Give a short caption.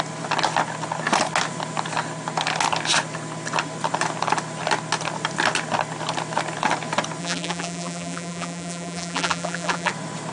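Hard plastic clicks and clatters from an Aikiou puzzle feeder as a dog noses and shoves its sliding covers and compartments. The clicks come irregularly, singly and in short rattling runs.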